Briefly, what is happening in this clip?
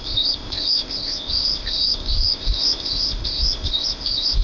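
Juvenile swallow-tailed kites begging, a constant rapid series of high, thin chirping calls.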